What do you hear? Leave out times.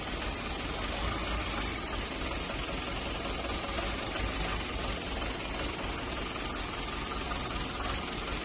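Forklift engine running steadily under load.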